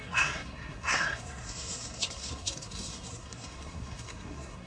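Hooded crows cawing: two short calls about half a second and a second in, followed by faint scattered clicks.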